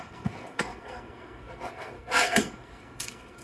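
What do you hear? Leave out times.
Fingerboard clacking on a countertop: a series of sharp wooden clicks as the small deck pops and lands.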